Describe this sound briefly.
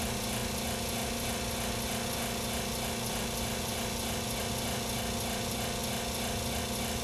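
Raptor 150 GPH electric fuel lift pump on an LBZ Duramax diesel running with a steady, unchanging mechanical noise carrying a few held tones. This is the weird noise it made about an hour before it failed, the sign of a lift pump on its way out.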